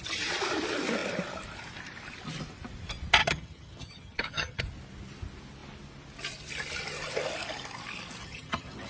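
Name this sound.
pouring water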